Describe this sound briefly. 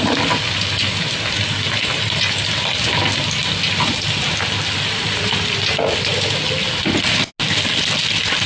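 Cauliflower, carrot and chicken sizzling in a frying pan while a spatula stirs them, scraping and knocking against the pan.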